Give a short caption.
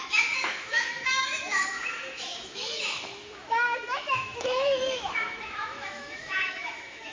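A young child speaking lines into a microphone in short phrases with brief pauses. The words are unclear.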